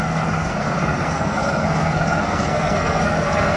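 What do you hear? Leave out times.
LDH 45 diesel-hydraulic shunting locomotive running past at low speed, hauling double-deck coaches.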